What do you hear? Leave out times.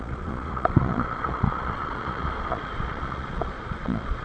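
Surf washing up a pebble beach, a steady hiss with wind on the microphone, broken by scattered faint clicks.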